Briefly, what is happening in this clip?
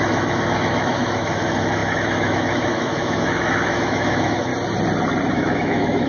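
Supra Sunsport ski boat's carbureted V8 inboard engine idling steadily and smoothly, purring on its first start of the season.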